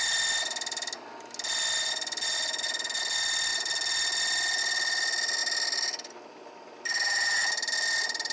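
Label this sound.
key cutting machine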